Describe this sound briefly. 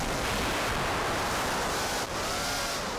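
Racing quadcopter's brushless motors and propellers whining, the pitch rising and falling with the throttle over a steady rush of wind on the onboard microphone.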